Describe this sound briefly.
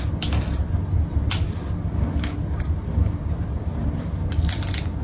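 Irregular light clicks and taps of plastic tweezers and contact lens packaging being handled on a stone countertop.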